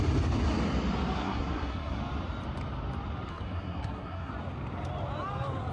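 Jet engines of a C-17 military transport climbing away overhead: a loud, deep rumble that fades gradually. People's voices call out faintly from about one and a half seconds in, louder near the end.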